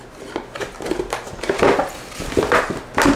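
Wig packaging being handled and opened: irregular rustling and crinkling with sharp crackles. The loudest crackle comes about one and a half seconds in, with a few more near the end.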